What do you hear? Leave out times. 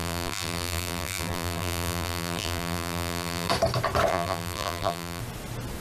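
Two or three short scraping strokes of a metal needle file on a plastic model part.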